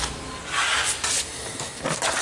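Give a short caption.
Sheets of paper rustling and sliding as the worksheet is changed, in several short bursts with a few light knocks.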